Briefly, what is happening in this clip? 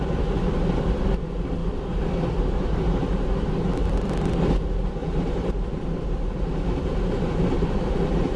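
Empty oil tank cars of a freight train rolling past, a steady rumble and rattle of steel wheels on the rails.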